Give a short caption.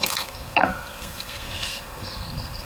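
Wooden spatula beating eggs and sugar in a glazed ceramic bowl.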